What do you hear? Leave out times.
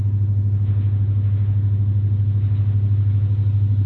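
A diesel-hauled freight train passing at track side. A steady low locomotive engine drone comes first.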